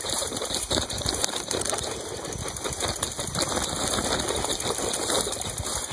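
Bicycle rattling and clattering over rough, overgrown ground: a rapid, irregular run of clicks and knocks over a low rumble.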